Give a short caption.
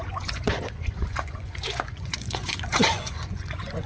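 Water sloshing and trickling as a cast net is worked in a river and hauled out onto the mud. Scattered sharp clicks and knocks sit over a steady low rumble.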